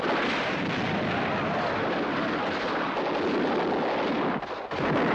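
Rapid, continuous blank gunfire from a mock WWII battle, with a brief lull near the end.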